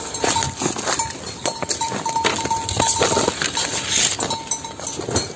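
Footsteps on a dry, littered path: irregular short scuffs and knocks, with a faint short high note recurring every half second or so.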